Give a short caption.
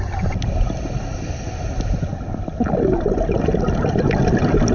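A scuba diver's regulator breathing underwater: a short hiss on each inhalation.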